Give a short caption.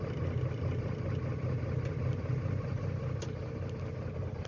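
Mercedes-Benz Econic garbage truck's diesel engine idling steadily, heard from inside the cab.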